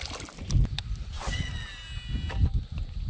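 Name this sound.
fish splash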